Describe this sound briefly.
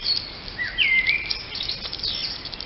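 European hedgehog eating dry food from a plate: a busy run of short, high-pitched smacks and crunches as it chews, with a few sharp clicks.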